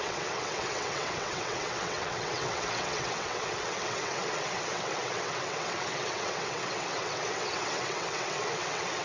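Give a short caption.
River rapids rushing steadily: a continuous wash of whitewater around a kayak riding standing waves.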